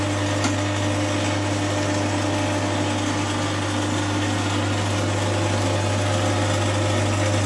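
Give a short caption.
Homemade flowing-gas CO2 laser running: a steady electrical hum and buzz from its oil-burner ignition transformer driving the high-voltage discharge in the tube.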